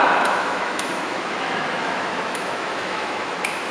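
A few faint, sharp clicks, spread out over several seconds, from a microscope eyepiece tube being slowly unscrewed by gloved hands, over a steady low hiss.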